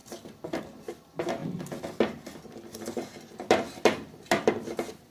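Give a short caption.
A spatula stirring and tossing finely chopped cabbage and carrot in a stainless steel mixing bowl.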